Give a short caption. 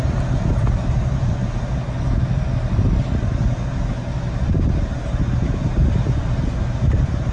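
Steady low rumble of road traffic.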